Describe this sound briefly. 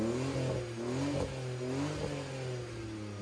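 BMW E46 sedan's stock M54 straight-six through an E46 M3 quad-tip rear exhaust section.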